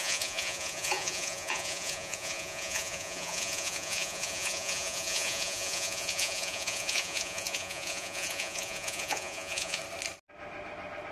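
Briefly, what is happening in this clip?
A spatula stirring and scraping food around a nonstick frying pan while it sizzles, with frequent sharp clicks of the spatula against the pan.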